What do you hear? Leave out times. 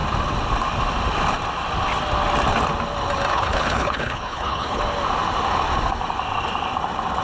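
Kart's Vortex ROK 125cc two-stroke engine revving up and down at low speed.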